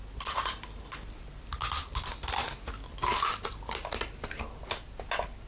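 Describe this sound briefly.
Tanghulu strawberries' hard, glassy sugar coating being bitten and chewed.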